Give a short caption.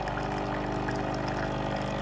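Breville Barista Express espresso machine's vibration pump humming steadily as it pushes hot water through the group head, with the stream splashing into a cup.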